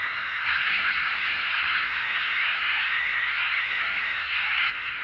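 Heavy rain falling steadily, a constant hiss of downpour. There is a faint click about four and a half seconds in.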